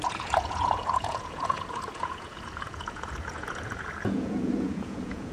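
Water poured from a bottle into a plastic mug for about four seconds, its pitch rising slightly as the mug fills. It stops abruptly, and a low murmur follows.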